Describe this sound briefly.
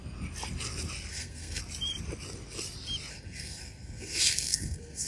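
Baby macaque scampering over grass, roots and dry leaves.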